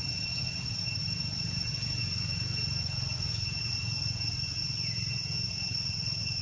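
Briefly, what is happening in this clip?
Steady outdoor background: a low rumble under a continuous high-pitched whine with overtones, with a few faint short falling chirps now and then.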